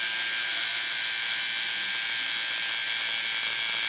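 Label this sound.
tattoo machine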